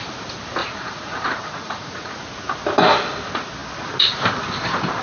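Mostly near silence with a few faint clicks and one sharper knock about three seconds in: a glass jar being gripped and handled while its lid is twisted by hand. The lid does not give, held tight by the jar's seal being under pressure.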